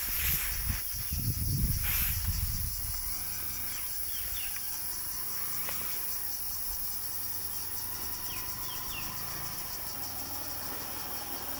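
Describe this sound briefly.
Insects droning steadily at a high pitch.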